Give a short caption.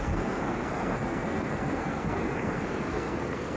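Shallow, rocky river water rushing steadily over and around stones in small rapids.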